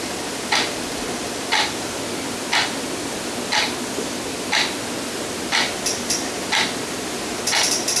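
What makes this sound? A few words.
wall clock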